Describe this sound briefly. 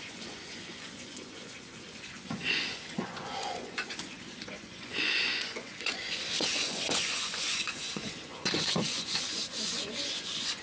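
Food being stirred in a pot or pan: irregular clinks and scrapes of a utensil against the metal, over a low sizzling hiss.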